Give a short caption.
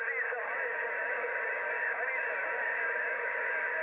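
President HR2510 radio tuned to 27.085 MHz, its speaker putting out static and garbled voices from the channel.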